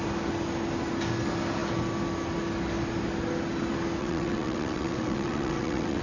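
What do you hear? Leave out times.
Hydraulic horizontal baling press running, giving a steady machine hum with a low tone and no separate strokes.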